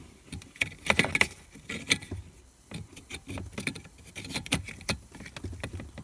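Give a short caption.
Irregular plastic clicks and rattles as an ELM327 Wi-Fi OBD-II adapter is handled and pushed into the car's OBD-II diagnostic port.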